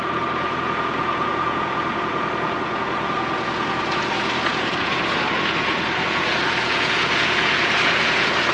Rue Crescent, Montréal, QC, Canada - Crescent Street
Recording at the corner of Crescent St and Saint-Catherine St. Cars are slowly driving through the intersection with their tires passing through the snow. In the background, there is a parked truck with its engine on and moments of a few distant voices. This street usually hosts many types of restaurants/bars, yet they have been closed for an extended period and therefore there is no one around these areas.